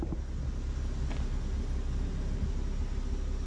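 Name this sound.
car engine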